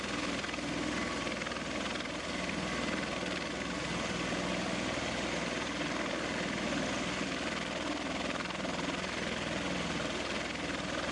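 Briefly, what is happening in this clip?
Bell Boeing CMV-22B Osprey's twin Rolls-Royce T406 turboshaft engines and proprotors running steadily on the ground: a constant loud rotor and turbine noise with a faint high whine.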